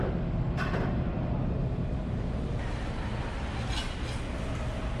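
Steady low rumble of fish market background noise, with a few short sharp clicks: one about a second in and two close together near four seconds.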